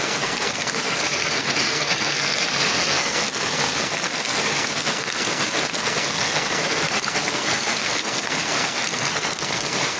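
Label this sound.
rain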